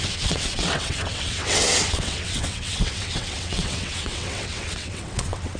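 Whiteboard eraser rubbing back and forth across a whiteboard in quick strokes, with a louder pass about one and a half seconds in, then tapering off toward the end.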